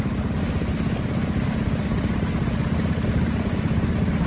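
Small boat's engine running steadily under way: a loud, even engine note with rapid low pulsing.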